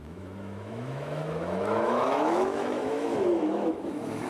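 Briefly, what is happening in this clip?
McLaren MP4-12C twin-turbo V8 accelerating hard.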